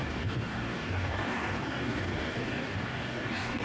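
Four-cylinder 2.0 TFSI engine of a 2017 Audi A4 idling in Park, heard from the driver's seat as a steady low hum under a hiss. A single sharp click near the end.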